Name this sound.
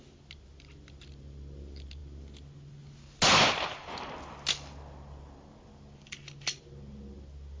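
pistol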